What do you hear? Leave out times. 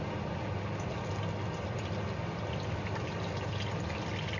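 Pieces of tempeh sizzling in hot oil in a saucepan.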